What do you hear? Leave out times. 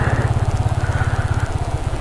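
Motorcycle engine running at low revs with a steady low beat as the bike creeps over an icy, snow-packed road without braking.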